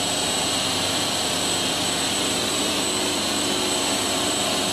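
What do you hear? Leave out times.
Pet food extrusion line machinery running: a steady mechanical noise with a thin, high-pitched whine held over it.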